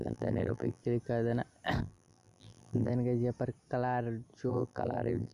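A man's voice talking throughout, over a faint steady high-pitched whine. A single sharp click comes about one and a half seconds in, followed by a brief pause in the talk.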